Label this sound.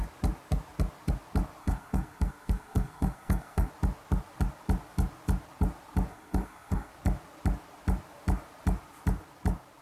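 knocking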